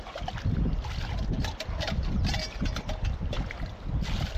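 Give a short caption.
Wind buffeting the microphone over running water, with scattered light clinks and knocks from dishes being washed.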